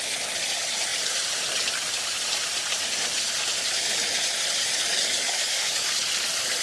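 Tiny creek waterfall, about a foot high, splashing steadily over rocks close by: a constant hiss of falling water.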